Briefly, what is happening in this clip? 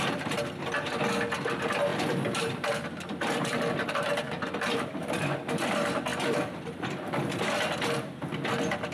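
Hydraulic breaker hammer on a Cat 320D excavator pounding boulders.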